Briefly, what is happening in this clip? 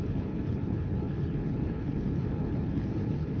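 Jet airliner takeoff heard from inside the cabin: a steady, loud engine and runway rumble with a faint steady whine over it as the plane rolls and climbs out.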